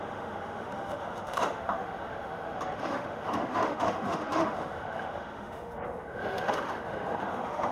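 Scattered knocks and clanks of wood and metal as heavy machinery is handled on wooden skids, over a steady background noise, with a cluster of sharp knocks around three and a half seconds in and a rougher stretch near the end.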